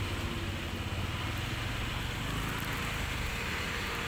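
Steady low hum of motor vehicle engines with street traffic noise.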